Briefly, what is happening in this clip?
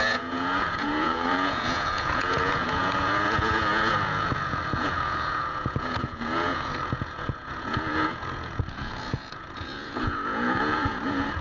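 Off-road dirt bike engine heard from on the bike, revving up and down again and again as the throttle is worked along a rough trail. Frequent short knocks and clatter from the bike bouncing over the ground.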